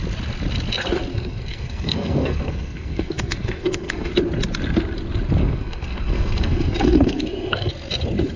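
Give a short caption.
Mountain bike riding down a leaf-covered forest dirt trail: a steady rumble of wind over the camera microphone and tyres rolling over the bumpy ground, with scattered clicks and knocks from the bike rattling.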